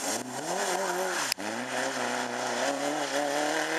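Rally car engine pulling hard as the car passes, its note rising through a gear. About one and a half seconds in, a short sharp crack and a brief break in the note as it shifts up, then the note climbs again through the next gear.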